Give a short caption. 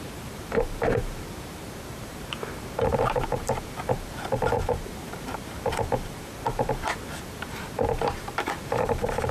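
Panasonic Lumix G7 body and its 14-42 mm kit lens being handled and the lens twisted onto the mount: scattered small clicks, taps and scrapes of plastic and metal.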